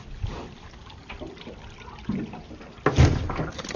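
Water sounds and small knocks around a small aluminum boat while a hooked fish is brought alongside, with a short, louder sudden noise a little after two and a half seconds in.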